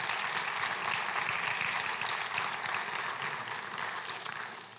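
Congregation applauding, the clapping dying away over the last second or so.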